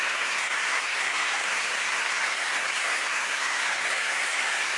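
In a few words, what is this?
applause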